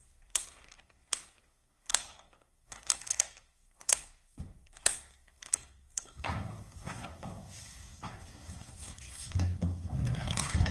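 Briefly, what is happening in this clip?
A wooden hand loom working.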